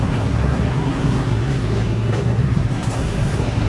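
A motor vehicle engine running steadily close by, a low, even hum with street traffic noise around it.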